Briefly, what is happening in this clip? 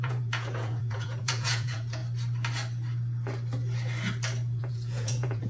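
Scattered light clicks and scrapes of computer case parts being handled and fitted.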